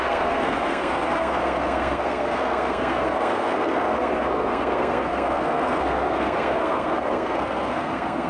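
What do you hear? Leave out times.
Airbus H175 helicopter hovering low, its rotors and twin turbine engines running in a steady, loud wash of noise with a low hum beneath.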